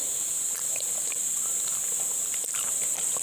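Steady high-pitched drone of forest insects, with scattered small clicks throughout.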